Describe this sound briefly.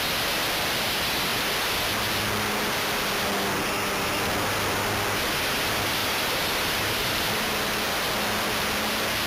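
Loud, distorted rush of wind and propeller noise picked up by a camera riding on a radio-controlled Multiplex EasyCub model airplane in flight. The motor's hum comes through faintly now and then under the steady hiss.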